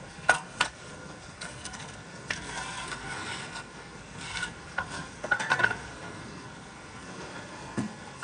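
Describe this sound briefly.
Kitchen utensils clinking and scraping against dishes.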